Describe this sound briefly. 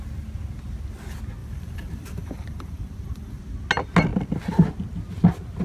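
Kitchen knife and cleaver knocking on a wooden chopping board while raw pork is cut.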